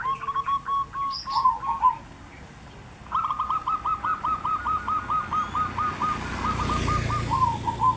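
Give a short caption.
Birds singing, with repeated runs of quick, even notes at one pitch and higher chirps of other birds over them.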